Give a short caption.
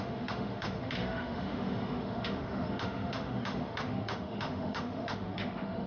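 Hand hammer striking red-hot 1050 steel held in tongs on the anvil, forging a small hammer head.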